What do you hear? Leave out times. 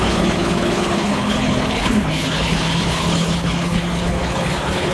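Car engine accelerating hard, heard from inside the cabin.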